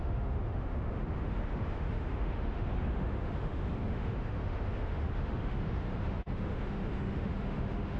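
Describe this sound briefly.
Wind rushing over the microphone with the steady hum of a 2016 Honda Gold Wing F6B's flat-six engine cruising at highway speed.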